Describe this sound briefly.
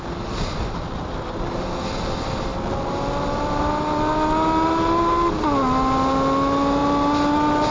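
Mazda MX-5's four-cylinder engine running hard under racing load, heard on board over heavy wind and road noise.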